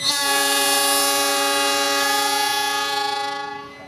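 Diesel locomotive's horn sounding one long blast, several steady tones together, starting sharply and tailing off near the end.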